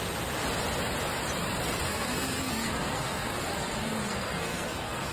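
Ocean surf breaking and washing over rocks as a steady, unbroken rushing noise.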